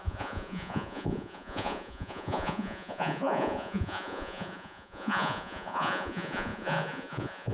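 Indoor mini-hoop basketball scrimmage: scattered knocks and thumps as the players jostle and the small ball hits the door-mounted hoop, with wordless shouts from the players.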